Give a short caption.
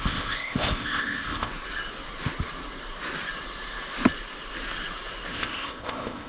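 Water of a small forest stream splashing and sloshing, with low knocks of handling and wind on the microphone and a few sharp clicks.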